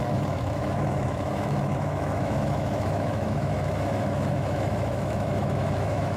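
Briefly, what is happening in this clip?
Drag-racing engines, including a turbocharged Pro Mod S10 truck's, running loudly at the starting line.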